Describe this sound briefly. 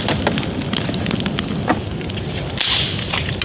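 Wood campfire crackling, with sharp, irregular cracks and pops.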